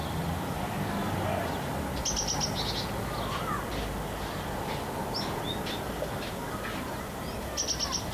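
A bird calling twice: a quick run of four or five high chirps about two seconds in, and another near the end.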